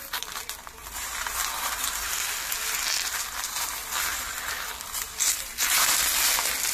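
Egg frying in a hot pan, sizzling and crackling steadily, with a louder surge of sizzle about two-thirds through as it is turned over with a metal spatula.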